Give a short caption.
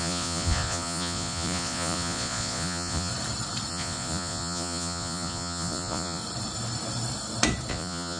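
Yogurt-based chicken curry simmering in a frying pan over a gas flame, cooking down to dry out: a steady hiss.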